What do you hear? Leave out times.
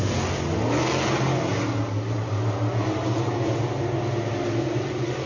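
Dirt modified race cars running laps on a dirt oval.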